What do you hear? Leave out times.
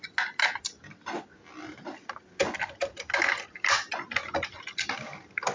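Plastic clicks, taps and rattles from small battery-powered toy train engines being handled and snapped together on a tabletop, in irregular bursts with a few louder knocks.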